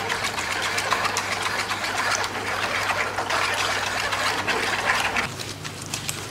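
Lemon juice trickling through a fine metal mesh sieve into a glass bowl, with a wooden spoon scraping and pressing the pulp against the mesh in small ticks and rasps. The sound drops off about five seconds in.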